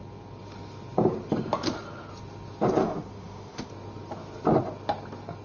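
A handful of light knocks and clicks as a painted figurine bust on its square base is handled and set down on a cutting mat, starting about a second in after a quiet start.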